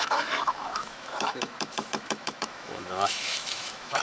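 A metal ladle knocking quickly against a metal cooking pot of porridge: about eight sharp taps in just over a second.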